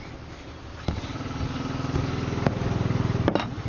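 A small engine running close by, getting louder about a second in and easing off near the end, with a few sharp knocks over it.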